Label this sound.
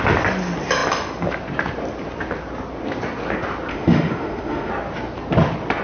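dog paws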